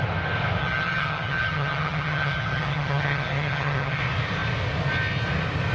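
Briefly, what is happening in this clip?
Jet airliner's turbofan engines spooling up for takeoff.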